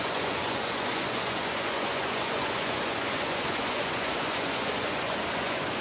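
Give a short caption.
Rapids of a shallow rocky river: water rushing steadily over and between boulders, an even, unbroken rush.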